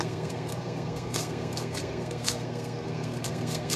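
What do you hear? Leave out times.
Kitchen knife cutting florets off a raw cauliflower head on a plastic cutting board: scattered soft crunches and light taps, over a steady low hum.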